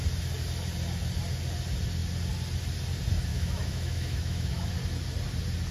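Steady low rumble of an idling vehicle engine, with faint street background noise.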